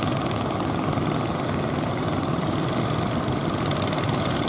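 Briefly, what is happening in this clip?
Motors of outrigger fishing boats running steadily, mixed with the noise of surf.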